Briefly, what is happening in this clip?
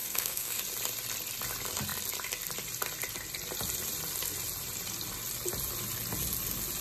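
Chopped red onions going into hot oil in a pot and frying.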